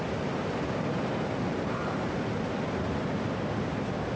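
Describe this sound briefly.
Steady roar of ocean surf: an even rushing noise with no separate wave crashes standing out.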